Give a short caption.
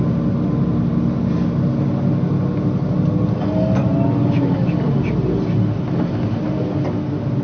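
SOR NB 12 City bus running at low speed, heard from the driver's cab.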